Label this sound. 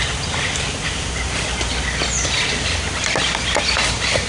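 horse hooves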